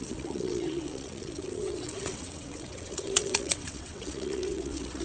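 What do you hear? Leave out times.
Several pigeons cooing over and over in a low, warbling rumble, with a few sharp clicks among the calls.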